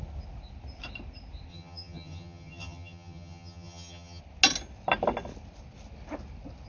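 Black plastic filter-housing lid on a fuel-polishing rig being handled and lifted off, a few sharp clicks and knocks about four and a half seconds in and again near the end, with plastic bag rustle. Faint bird chirps and a low steady rumble behind.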